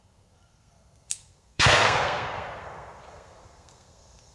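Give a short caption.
Star Type F .22 LR semi-automatic pistol being test-fired.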